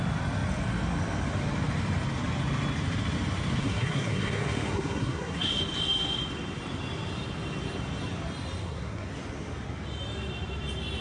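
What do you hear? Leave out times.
Steady street traffic rumble.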